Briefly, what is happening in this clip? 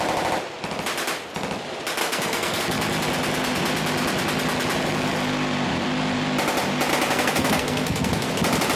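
Sustained, very rapid machine-gun fire in long bursts.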